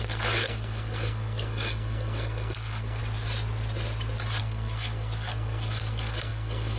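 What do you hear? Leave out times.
Freezer frost being bitten and chewed: many sharp, crisp crunches of packed ice crystals, with a steady low hum underneath.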